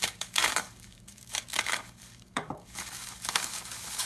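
Plastic bubble wrap crinkling and tearing as it is pulled open by hand, in a string of short, irregular bursts.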